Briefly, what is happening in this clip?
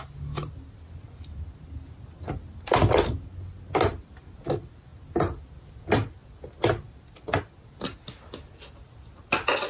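Plastic slime tubs being opened and handled over a plastic storage bin.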